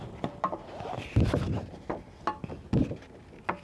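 Paper letter cards being handled and set against a whiteboard: a series of irregular light taps and knocks with paper rustling between them.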